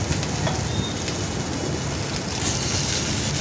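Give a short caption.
Sliced onions sizzling steadily as they fry in hot ghee in an aluminium pressure cooker, stirred now and then with a steel ladle that ticks faintly against the pot.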